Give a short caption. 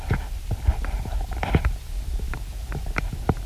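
Low wind rumble on a camera carried on a walking horse.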